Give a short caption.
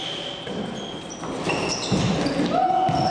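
Volleyball rally in a sports hall: the ball struck and hitting the floor, and sneakers squeaking on the court with short high squeaks. Players' voices call out.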